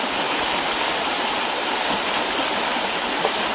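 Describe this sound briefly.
A shallow stream running over rocks.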